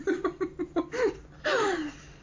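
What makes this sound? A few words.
laughter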